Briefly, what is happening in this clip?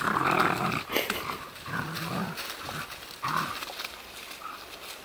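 Doberman and German Shepherd making play noises while tussling over a stick, in three bursts.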